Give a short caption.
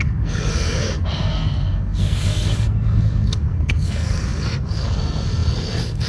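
Footsteps crunching and rustling through dry leaves and twigs.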